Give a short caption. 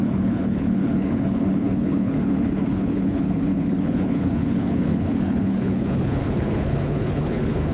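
FS E.656 rheostatic electric locomotive running with its twelve traction motors, a steady hum over train running noise.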